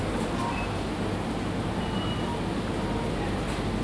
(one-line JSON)
{"title": "Waitrose, Bressenden Place, London - Wandering around Waitrose.", "date": "2017-07-21 12:30:00", "description": "I walked around the store to pick up a variety of sounds. Recorded on a Zoom H2n.", "latitude": "51.50", "longitude": "-0.14", "altitude": "13", "timezone": "Europe/London"}